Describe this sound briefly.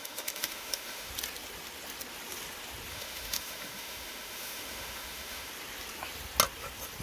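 Steady rush of a river flowing over rocks.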